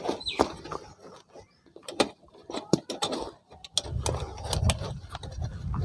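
Hands working a vinyl motorcycle seat cover over a rusted steel seat pan: light rustling and scraping with scattered sharp clicks and knocks. About four seconds in, a low rumble joins.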